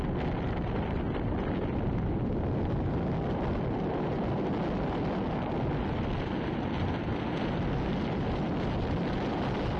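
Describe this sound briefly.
Steady wind buffeting the microphone from travel in a moving vehicle, over the rumble of the vehicle and its tyres on the road.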